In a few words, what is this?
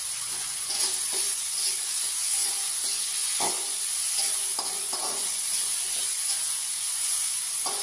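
stir-frying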